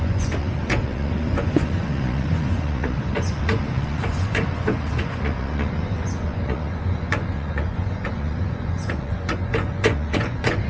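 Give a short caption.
Chickens pecking and scratching.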